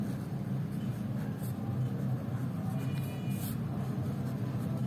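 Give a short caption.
Ballpoint pen scratching on notebook paper in short strokes while an equation is written out by hand, over a steady low hum.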